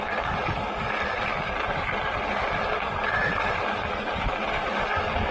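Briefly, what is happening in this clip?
Lectric XP e-bike's tyres rolling over a crushed-stone trail, a steady crunching rumble mixed with wind on the microphone.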